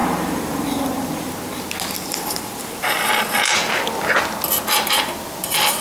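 Metal tweezers clicking and scraping lightly against a small fired cloisonné enamel piece and the metal sheet it rests on: a handful of short clicks and brief scrapes, starting about one and a half seconds in.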